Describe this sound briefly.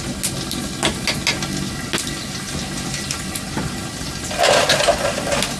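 Food cooking in a metal pot over a wood fire with a steady sizzle, stirred with chopsticks, with scattered sharp clinks and knocks of utensils and lids against the pots.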